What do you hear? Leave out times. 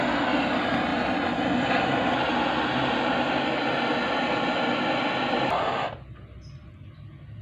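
Handheld butane flame-gun torch on a gas cartridge burning with a steady hiss while brazing a filter onto copper refrigeration pipe.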